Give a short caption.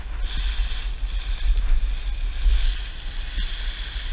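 Wind buffeting the camera microphone in uneven gusts.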